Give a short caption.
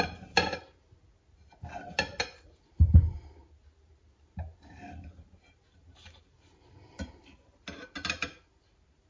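Large kitchen knife cutting through a caramelized apple cake and scraping and clinking against the glass cake stand beneath it, in several short bursts.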